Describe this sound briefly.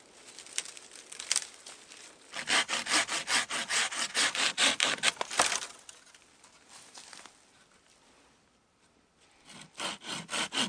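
Hand saw cutting a dry dead branch in three bouts of quick, even back-and-forth strokes.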